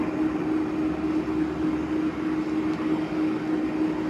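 A steady hum holding one low tone over a constant hiss, with no squishing or other sounds from the slime.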